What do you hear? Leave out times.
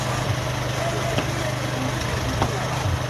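A small engine runs steadily under the chatter of market voices, with short knocks of a butcher's knife cutting meat on a wooden block.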